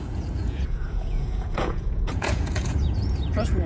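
Skateboard attempting a heelflip on concrete: a tail pop, then a louder clack of the board hitting the concrete under a second later.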